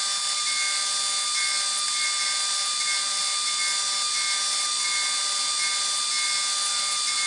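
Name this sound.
milling machine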